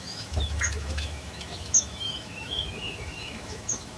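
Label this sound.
bird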